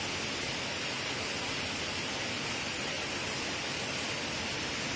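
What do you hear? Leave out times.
Waterfall pouring into a pool close by: a loud, steady rush of water with no rhythm.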